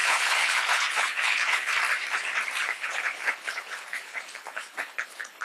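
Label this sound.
applause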